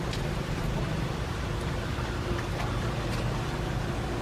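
Steady low background rumble with a few faint clicks.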